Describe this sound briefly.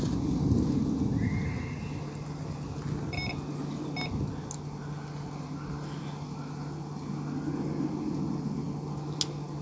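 Steady low hum over faint outdoor background noise.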